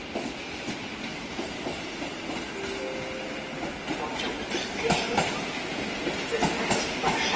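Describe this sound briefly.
Wheels of a locomotive-hauled train of passenger coaches clicking over rail joints in quick succession as it rolls out.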